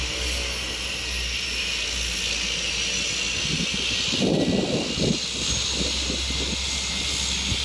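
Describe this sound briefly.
Cessna 208 Caravan floatplane's turboprop engine: a high turbine whine climbs steadily in pitch as the engine spools up, over uneven low rumbling.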